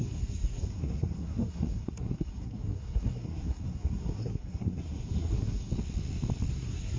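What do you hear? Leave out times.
Canyon Grail gravel bike riding over a leaf-covered dirt trail: a steady rumble of wind buffeting the handlebar-mounted camera's microphone, mixed with tyre and trail noise.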